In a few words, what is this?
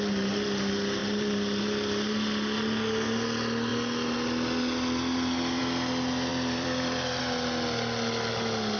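diesel truck engine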